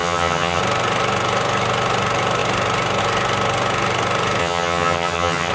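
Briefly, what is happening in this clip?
A steady, unchanging hum with a constant hiss over it, with no separate bangs or other events.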